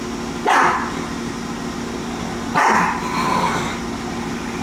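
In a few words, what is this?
dog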